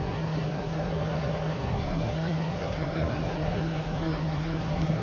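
Outboard motor of a small inflatable boat running steadily under way: a constant drone over an even rushing hiss of water.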